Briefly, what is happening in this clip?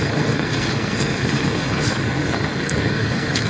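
Steady low rumble of an idling car, with a few light clicks over it.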